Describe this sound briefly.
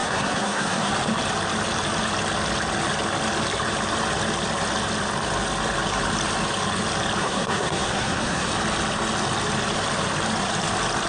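Steady rushing and gurgling of water swirling down a whirlpool vortex, with a steady mechanical hum underneath. A few brief sharp sounds cut in.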